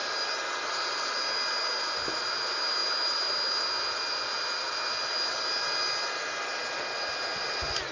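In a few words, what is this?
balloon pump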